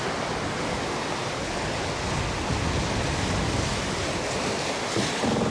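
Wind on the microphone and sea water rushing past the hull of a sailing catamaran under way: a steady, even rush of noise.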